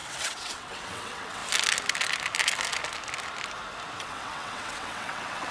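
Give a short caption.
Dry cat kibble poured from a plastic container into a plastic food box.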